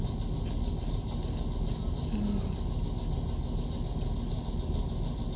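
Steady, loud low rumbling background noise with a faint high-pitched whine that runs on unchanged.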